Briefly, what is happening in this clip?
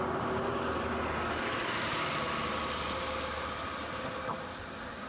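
A road vehicle passing close by.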